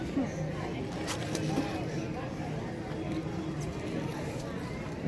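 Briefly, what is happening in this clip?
Indistinct voices of children and other people.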